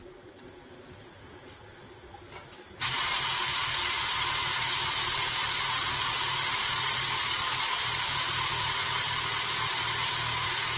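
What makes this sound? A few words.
hydraulic press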